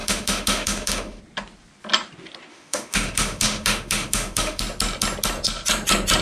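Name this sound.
hammer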